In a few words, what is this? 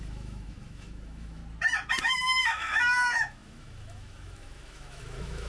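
rooster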